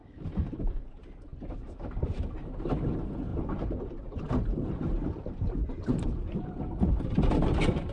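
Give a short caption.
Irregular knocks and clicks of gear on a small fishing boat, over a noisy bed of boat and water sound, during the fight with a hooked yellowfin tuna.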